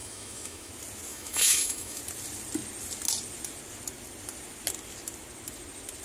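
A hand brushing through okra leaves and taking hold of a pod: a short rustle about one and a half seconds in, then one sharp click and a few faint ticks, over near silence.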